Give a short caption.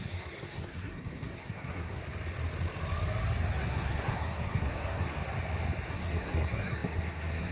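Engine of a tracked rice-sack carrier running steadily.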